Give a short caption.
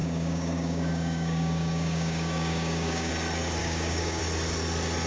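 Kubota BX1870 compact tractor's three-cylinder diesel engine running at a steady speed while it plows snow.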